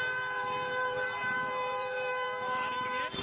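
A vehicle horn held in one long, steady blast of about three seconds, cut off abruptly, over the voices of a street crowd.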